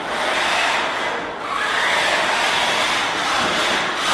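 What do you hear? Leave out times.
1/8-scale Bergonzoni R1 electric buggy with a brushless motor driving on a loose dirt track: a rough, scrabbling noise of the drivetrain and tyres on dirt that swells and fades as it accelerates, brakes and passes. It is loudest about half-way through.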